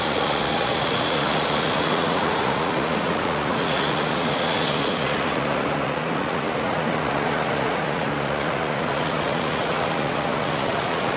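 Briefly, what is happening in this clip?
Steady traffic and construction-site din with no speech.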